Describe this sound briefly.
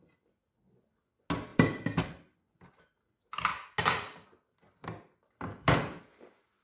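Metal cutlery clinking and scraping against a plate during a meal, in a series of short sharp strikes.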